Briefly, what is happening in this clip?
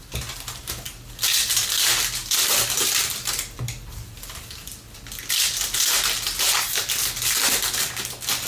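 Trading-card pack wrappers crinkling and tearing as gloved hands rip packs open, in irregular bursts.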